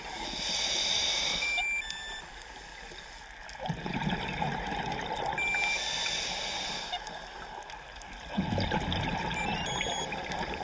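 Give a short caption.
Scuba diver breathing through a regulator underwater, about six breaths: a short hissing inhale.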